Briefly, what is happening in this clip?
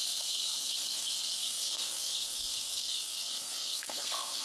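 Steady high-pitched insect chorus, slowly fading.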